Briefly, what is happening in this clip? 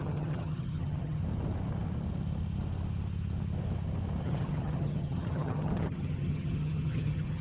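2007 Harley-Davidson Sportster 883 Custom's air-cooled V-twin engine running steadily at cruising speed, heard from a helmet chin mount.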